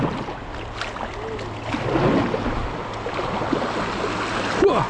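Fast river water rushing around a kayak, with paddle strokes dipping and splashing through it. A single sharp, loud hit near the end stands out above the water.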